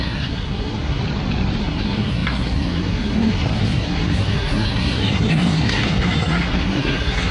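Steady rumble of road traffic, with a low hum.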